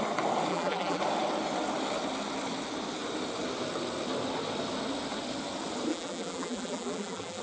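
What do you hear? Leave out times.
Märklin BR 96 model steam locomotive running along the layout track with its freight wagons: a steady electric motor hum and the rattle of wheels rolling on the rails.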